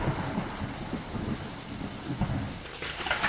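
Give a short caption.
Thunderstorm: steady rain with repeated rolls of thunder.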